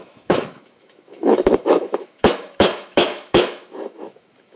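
Plastic LEGO bricks clicking and knocking against each other and the table as a brick-built padlock is handled and turned over, with its red Technic key worked in the slot. About a dozen sharp clicks come irregularly, with short scrapes of handling between them.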